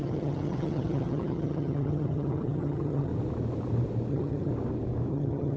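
A steady low rumbling drone, with a strong low hum under a rushing noise.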